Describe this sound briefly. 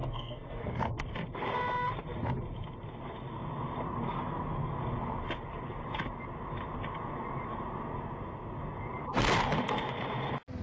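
Car driving noise picked up by a taxi's dashcam.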